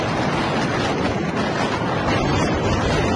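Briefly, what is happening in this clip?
Strong wind blowing straight into a phone's microphone: a loud, steady rushing noise with no letup.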